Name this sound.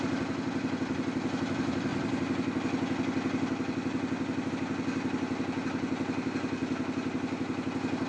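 engine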